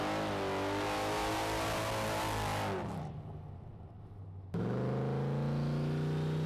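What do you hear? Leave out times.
Drag race car engines at full throttle: two hard runs, each a loud engine note wavering and climbing through gear changes.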